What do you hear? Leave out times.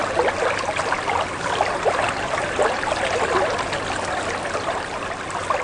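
A shallow creek running over stones, a steady babbling rush of water with small gurgles.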